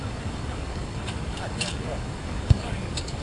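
Steady low wind rumble on the microphone with faint, distant shouts from players on a soccer field, and a single sharp thump about two and a half seconds in.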